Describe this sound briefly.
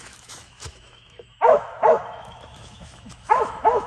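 A squirrel dog barking at a tree where a squirrel has run up.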